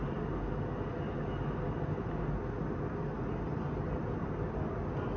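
Airbus A320 cabin noise in flight: a steady, even rumble and rush of engines and airflow heard inside the cabin.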